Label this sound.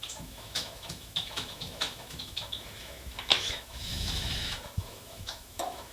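nail stamping tools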